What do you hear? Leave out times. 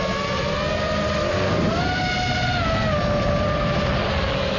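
5-inch FPV quadcopter's motors and propellers whining, the pitch rising and falling with throttle, mixed with motocross dirt bike engines revving.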